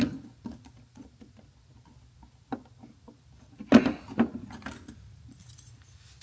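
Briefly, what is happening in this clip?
Handling noise from a retaining ring and gasket being pressed and worked into place around an LED landing light in an airplane's nose cowling: scattered light clicks and taps.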